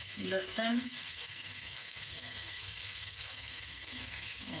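Chopped onion frying in oil in a stainless-steel pot: a steady sizzling hiss.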